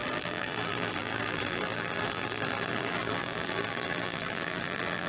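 Massey Ferguson 1433 compact tractor's diesel engine running steadily as the tractor drives over rough woodland ground, with a few light rattles.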